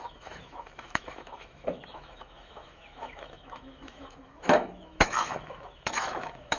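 Hens clucking faintly in the background, then a run of five or six short, loud scrapes and clatters from a cooking pot of jujubes in jaggery syrup, starting about halfway through.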